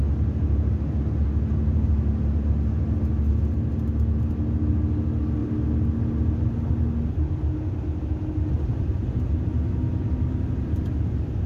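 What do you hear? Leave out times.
Mercedes-Benz coach heard from inside the passenger cabin: a steady low engine and road rumble, with faint whining tones that shift in pitch now and then.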